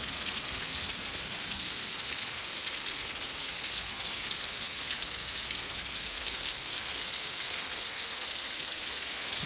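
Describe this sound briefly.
Heavy rain falling steadily in a thunderstorm.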